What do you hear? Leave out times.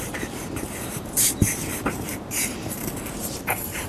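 Pencil scratching on paper in short, irregular strokes while the outline of a floral pattern is drawn.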